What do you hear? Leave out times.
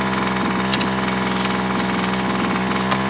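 Small engine-driven water pump running steadily at constant speed, forcing water down the hose into a pipe being jetted into the ground to sink a well. A few faint knocks sound over it.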